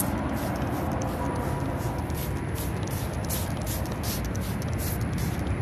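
Steady outdoor rumble like distant road traffic, with quick irregular high-pitched ticks over it.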